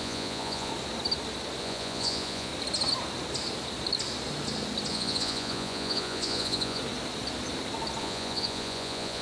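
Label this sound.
cricket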